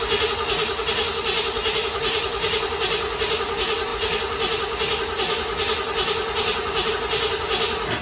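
Starter cranking a 1969 Corvette's 427 big-block V8 with the ignition disabled. The engine turns over in an even, pulsing rhythm without firing, to build oil pressure after about a year of sitting. The cranking stops suddenly near the end.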